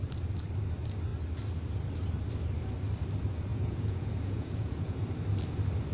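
Steady low drone of an approaching diesel locomotive still some way off, with a few faint high chirps of insects.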